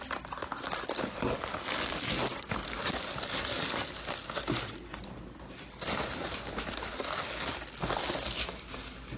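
Wrappers of 2018 Panini Prizm football card packs being torn open and crinkled by hand, in irregular bursts of crackling with a sharp click about a second in.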